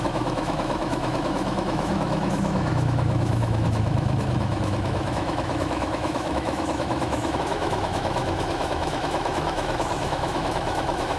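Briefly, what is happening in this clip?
Riccar 2200 computerised sewing machine sewing through four layers, two of canvas and two of leather.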